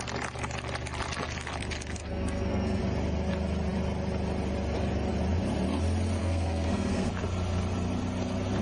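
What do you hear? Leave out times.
A car's engine running at low speed close to the road as its tyre rolls over plastic cups.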